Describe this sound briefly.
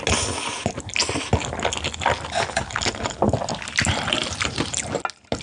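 Close-miked slurping and chewing of thin wheat noodles in spicy sauce, a dense run of wet smacks and clicks.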